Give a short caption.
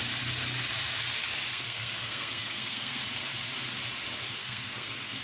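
Shrimp simmering in Sprite in a wok, hissing and sizzling steadily.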